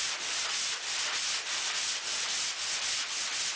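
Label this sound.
sanding block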